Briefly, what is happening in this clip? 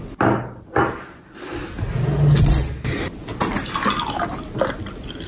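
Cardboard fried-chicken boxes being opened and handled: card flaps rustling and scraping, with scattered clicks and taps on the tabletop.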